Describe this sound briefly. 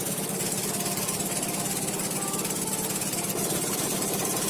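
Small air-cooled inboard engine of a wooden longboat running steadily under way, a loud rapid chugging that drives the propeller shaft.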